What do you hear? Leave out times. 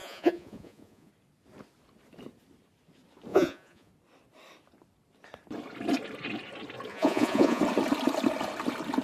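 A few scattered knocks and bumps.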